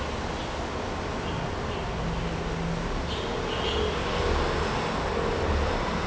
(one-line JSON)
{"title": "仁德二路, Bade Dist., Taoyuan City - test fire alarm system", "date": "2017-09-01 12:31:00", "description": "Check and test fire alarm system, Zoom H2n", "latitude": "24.94", "longitude": "121.29", "altitude": "140", "timezone": "Asia/Taipei"}